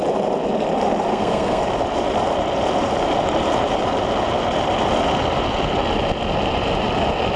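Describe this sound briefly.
Steady wind noise on an onboard microphone mixed with the rolling noise of a speed trike's wheels on asphalt during a fast downhill descent.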